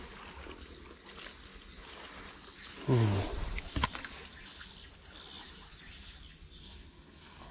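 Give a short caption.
Steady high-pitched drone of insects.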